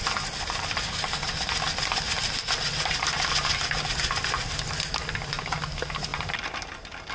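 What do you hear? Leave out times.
Mustard and fenugreek seeds frying in hot virgin coconut oil.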